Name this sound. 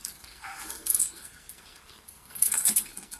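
swing chains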